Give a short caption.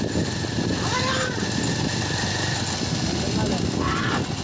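A motor vehicle's engine running steadily close by, with a constant low rumble, and a few short rising-and-falling shouts or calls scattered through.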